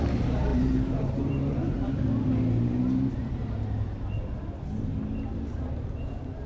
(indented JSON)
{
  "title": "London, UK - Outside Dalston Kingsland station, 18 June 2016",
  "date": "2016-06-18 15:15:00",
  "latitude": "51.55",
  "longitude": "-0.08",
  "altitude": "22",
  "timezone": "Europe/London"
}